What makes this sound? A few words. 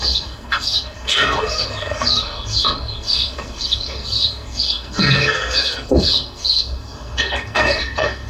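bird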